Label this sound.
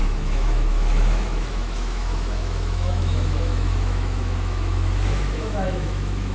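engine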